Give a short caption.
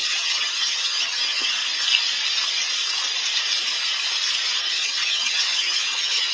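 Garden pond's water feature running steadily, an even wash of moving water.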